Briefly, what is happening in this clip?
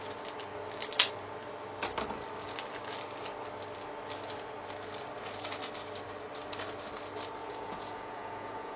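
Instant-noodle seasoning sachet crinkling and rustling as its powder is shaken into a saucepan.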